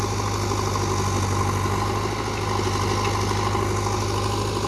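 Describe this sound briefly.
Diesel engines of a JCB 3DX backhoe loader and an Eicher tractor running steadily side by side, the engine note dropping and rising again a few times as the loader works.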